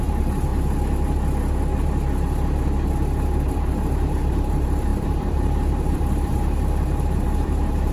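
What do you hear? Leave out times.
GolAZ-AKA-5225 city bus engine running, heard from inside the cabin: a steady low drone with a thin constant whine above it, holding an even pace with no revving.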